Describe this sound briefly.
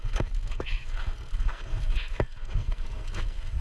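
Mountain bike riding fast down a dirt trail: a steady rumble of tyres and wind on the bike-mounted microphone, with the frame, chain and suspension rattling and sharp knocks over bumps.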